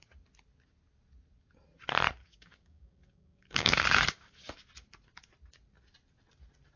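A tarot deck being handled and shuffled: two short, louder riffling bursts about two and four seconds in, with faint card clicks and taps between them.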